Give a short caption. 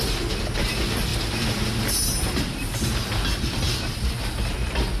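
A loaded freight train's cars roll past close by: a steady low rumble with the clatter of steel wheels over the rail.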